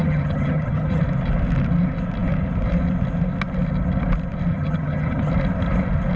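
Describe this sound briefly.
Steady wind rush and road rumble on a bicycle-mounted camera's microphone while riding along at speed.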